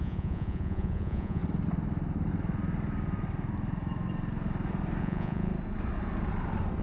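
Hero Xpulse 200 4V motorcycle being ridden at cruising speed, heard on board: its engine runs steadily under a dense low rumble of road noise.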